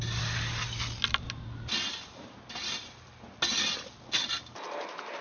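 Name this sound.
gravel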